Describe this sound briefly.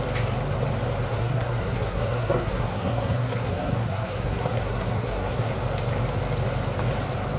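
Coconut-milk stew simmering in a wok on an induction cooktop, under a steady low hum, with a couple of light clicks of a spoon against the pan.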